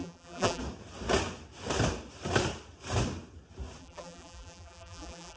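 Black plastic trash bag rustling as it is pulled open by hand, in about six pulls roughly half a second apart, going quieter about three seconds in.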